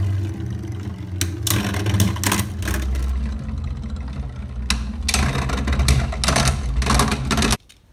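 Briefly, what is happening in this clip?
Two Beyblade Burst spinning tops, Vise Leopard and a gold acrylic Cho-Z Achilles, whirring in a clear plastic stadium, with many sharp clacks as they collide.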